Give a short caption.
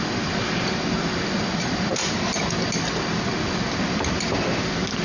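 Scattered sharp metal clicks and clinks of cap screws and a small tool being worked on the hub of a Browning taper-fit pulley as it is readied to come off the motor shaft.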